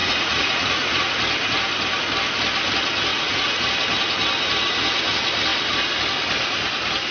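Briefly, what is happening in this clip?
Tractor PTO shaft driving a centrifugal irrigation water pump through its drive coupling: a steady, loud mechanical rattle and whine of the turning drive and pump over the tractor's diesel engine running slowly, at about 600–700 rpm.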